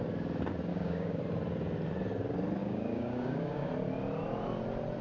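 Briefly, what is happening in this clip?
Motorcycle engines running under way, the nearest the CFMoto 400NK's parallel-twin engine through an aftermarket muffler, with other bikes close by. The pitch rises and falls again and again with throttle and gear changes.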